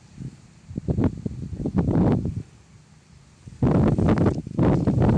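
Ripe rice plants rustling and brushing close against the phone's microphone as the stalks are pushed aside, in two loud spells of a couple of seconds each.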